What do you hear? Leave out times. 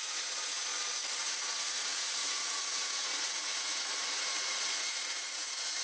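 Turbocharger on a homemade wood-fired turbo stove spinning, a steady jet-like rushing noise with a high whine.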